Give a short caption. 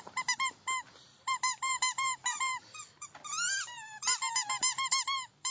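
Rubber squeaky dog toy squeaked over and over in quick runs of short, high squeaks.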